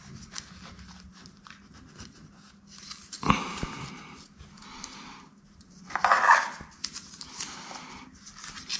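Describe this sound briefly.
Hand-handling noise from tap-fitting work at a wall outlet.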